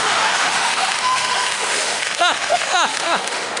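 Studio audience applauding steadily, with a man's voice coming in over the clapping about halfway through.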